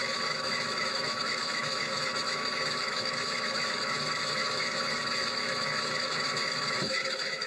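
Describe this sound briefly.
Lathe spinning a meshed pair of 3D-printed plastic bevel gears, the small gear turning on a drill bit rather than a bearing: a steady mechanical whir with several steady whining tones.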